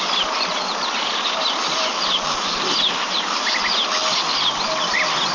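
Wild birds chirping: many short, quick, falling high calls overlapping one another, with a few brief lower notes, over a steady background hiss.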